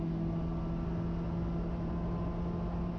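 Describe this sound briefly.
Race car engine heard from inside the cockpit, pulling under load with its note climbing slowly.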